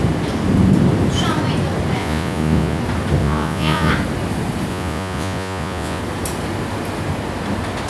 Light rain, Thunder sound, Traffic Sound
Zoom H2n MS+ XY